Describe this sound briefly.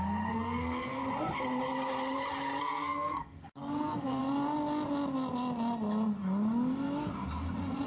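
Drift cars' engines held at high revs, pitch swinging up and down repeatedly as the drivers work the throttle through the slide, over a steady haze of tyre squeal.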